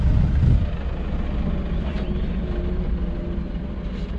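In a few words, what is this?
truck engine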